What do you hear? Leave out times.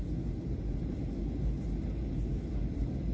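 Cabin noise of a Boeing 737-800 in flight: a steady low rumble of its CFM56-7B engines and the airflow, heard from inside the cabin.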